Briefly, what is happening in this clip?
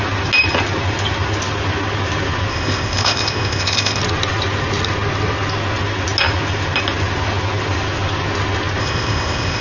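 Hot glazed chicken wings in an air fryer basket sizzling softly, over a low steady hum.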